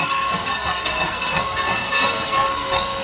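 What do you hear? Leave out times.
A steam locomotive whistle with several tones sounds loud and long.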